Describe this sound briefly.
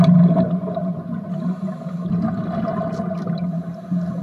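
Underwater sound.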